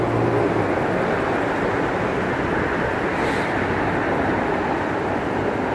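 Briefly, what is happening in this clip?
Street traffic and idling vehicle engines: a continuous rumble of road noise.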